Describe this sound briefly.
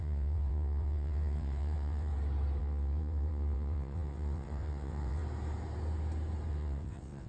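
Truck engine and road noise heard from inside the cab.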